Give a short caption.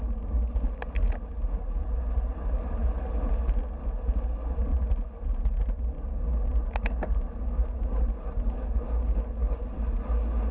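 Wind rushing over the microphone of an action camera on a racing bicycle at speed, a steady heavy rumble with tyre and road noise. A few sharp clicks come through now and then.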